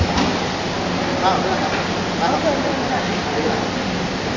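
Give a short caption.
Indistinct voices of people talking in a hall over a steady hiss-like noise.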